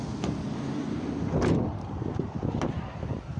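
Handling noise and footsteps around a MAN TGE van as its passenger cab door is opened, with one loud clunk a little under one and a half seconds in and a few sharper clicks.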